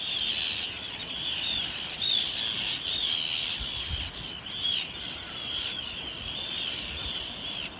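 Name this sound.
birds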